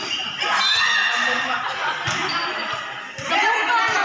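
A volleyball being hit and bouncing on a concrete court, a few sharp knocks, amid players and onlookers shouting and chattering.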